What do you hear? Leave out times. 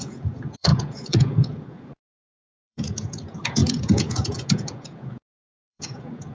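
Typing on a computer keyboard.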